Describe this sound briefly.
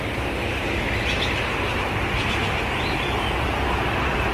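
Small birds giving a few short, high chirps now and then over a steady background hiss.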